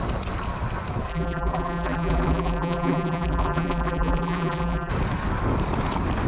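Wind buffeting a GoPro action camera's microphone, with a rapid, irregular rattle of sharp clicks, several a second, as the camera is carried over rough trail.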